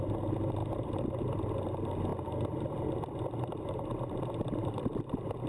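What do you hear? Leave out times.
Adventure motorcycle engine running steadily while riding on a gravel track, with wind and tyre noise mixed in.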